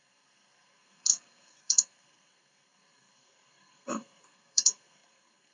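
Computer mouse button clicks: four short clicks spread over a few seconds, most heard as a quick double tick of press and release.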